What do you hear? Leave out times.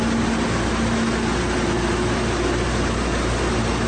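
Hankyu electric train running: a steady rumble with a constant low hum, holding at an even level throughout.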